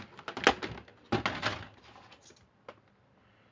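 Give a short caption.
Hands reassembling a laptop: irregular clicks and clatter of plastic case parts, connectors and the circuit board being handled and fitted.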